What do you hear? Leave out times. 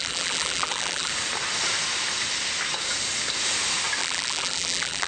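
Chicken and frozen vegetables sizzling loudly in a very hot wok, a steady hiss as the moisture from the frozen vegetables flashes to steam. Now and then the metal wok spatula gives a light scrape or tap as it stirs.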